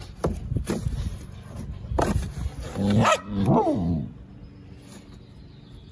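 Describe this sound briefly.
Dogs playing at a cardboard box, with scuffling and knocks on the cardboard.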